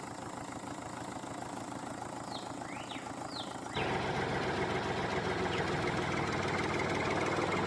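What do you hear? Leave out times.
A tractor engine running steadily.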